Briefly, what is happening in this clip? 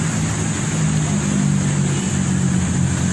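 Steady low engine hum of vehicle traffic, with an even hiss of street noise.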